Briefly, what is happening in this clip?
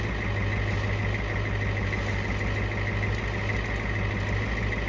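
A 1986 Ford's engine idling steadily, with an even low pulsing.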